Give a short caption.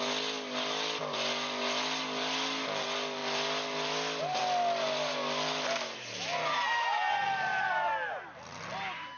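Lincoln Mark VIII LSC's 4.6-litre V8 held at high revs in a burnout, its rear tire spinning and squealing on the pavement.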